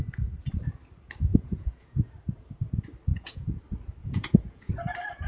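Hand tools clicking and knocking against a Starex automatic transmission case as it is assembled: irregular sharp metal clicks with dull thuds. A short pitched call, like a chicken's, sounds about four and a half seconds in.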